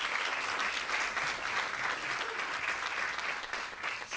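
Audience applauding: many hands clapping in a steady patter that fades out near the end.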